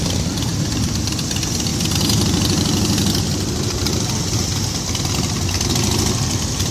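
A procession of motorcycles, mostly Harley-Davidson V-twins, rolling past at low speed. Their engines run together in a steady, loud, overlapping mix.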